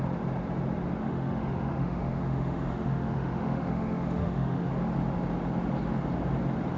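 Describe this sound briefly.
Steady vehicle noise: an even rush with a low, constant hum and no distinct events.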